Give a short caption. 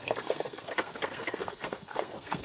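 Black pigs feeding at troughs: steady wet slurping, smacking and chewing.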